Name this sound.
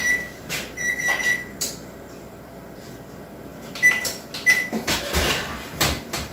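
oven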